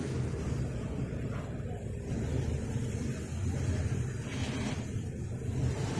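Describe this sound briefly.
Street traffic: car engines running and cars driving past.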